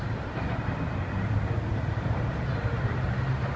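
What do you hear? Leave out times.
Freight train rolling away down the track: a steady low rumble.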